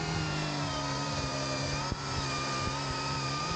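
Senix cordless electric chainsaw running and cutting into a log, a steady motor whine whose pitch wavers a little under load. It breaks off briefly near the end and picks up again.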